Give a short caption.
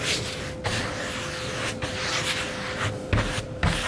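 Glue brush scrubbing back and forth across a wooden panel, spreading glue for veneering.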